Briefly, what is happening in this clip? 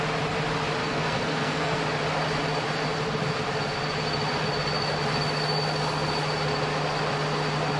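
Electric train on the Flåm Line running steadily along the rails: continuous rolling noise with a steady low hum.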